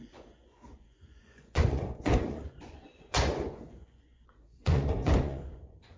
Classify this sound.
Sound effects > Objects / House appliances